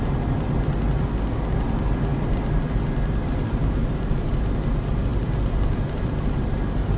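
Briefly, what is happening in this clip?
Steady road noise of a car being driven, heard from inside the cabin: a low engine hum and tyre noise on asphalt, holding level throughout.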